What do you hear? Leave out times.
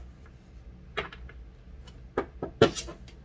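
Tarot cards being handled on a table: scattered light clicks and taps.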